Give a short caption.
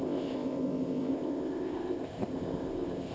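Two-stroke motocross bike engine heard close up from the bike itself, revving hard and dropping off again and again as the rider accelerates, shifts and backs off around the dirt track.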